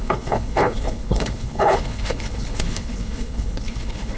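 A handful of short, light clicks and rustles in the first two seconds or so as a string of LED lights with small plastic ball caps and its wire is handled, then only quiet room tone.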